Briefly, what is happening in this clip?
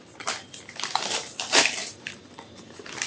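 Scissors snipping through a brown kraft-paper mailer bag.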